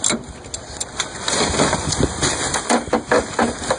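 Hand tools clicking and clinking: a socket extension and wrench being handled, with a few separate clicks and then a quick run of sharper clicks about three seconds in.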